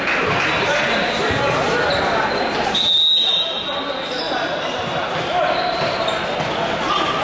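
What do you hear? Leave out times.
Volleyball rally in a large, echoing gym: the ball being struck, with players' voices calling out and a few short, high-pitched tones.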